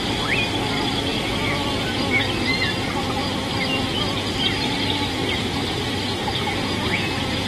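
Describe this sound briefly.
Outdoor bush ambience: many small birds chirping and calling in short, scattered high chirps over a steady low background noise.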